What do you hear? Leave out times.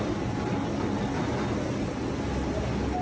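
Steady machinery noise of a granite flaming line running, with three sharp metallic clinks.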